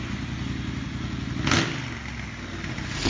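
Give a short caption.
Triumph Street Scrambler 900's parallel-twin engine through a stainless-steel slip-on exhaust.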